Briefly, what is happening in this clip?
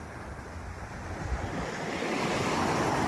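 Small waves breaking and washing up onto a sandy beach.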